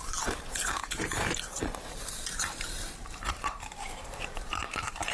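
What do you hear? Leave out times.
Hard clear ice chunks being bitten and crunched between the teeth close to the microphone.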